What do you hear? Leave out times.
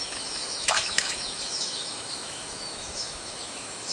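Birds chirping and calling over and over in short high notes, with a steady thin high whine beneath them.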